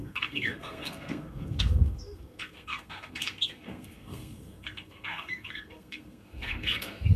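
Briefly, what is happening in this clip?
Budgerigars chattering in short, scattered chirps and clicks.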